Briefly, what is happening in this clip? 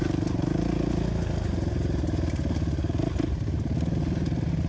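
Off-road dirt bike engine running steadily at moderate revs, heard from on board the bike as it rides a forest trail, with a few faint clicks.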